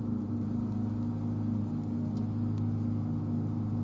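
Steady drone of a petrol lawn mower engine running nearby, with a few faint light ticks over it.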